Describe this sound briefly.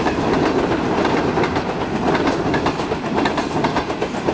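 A Pakistan Railways passenger train, a ZCU-20 diesel-electric locomotive hauling express coaches, passes close by at about 60 km/h. It makes a loud, steady rumble with rapid clickety-clack of the wheels over the rail joints.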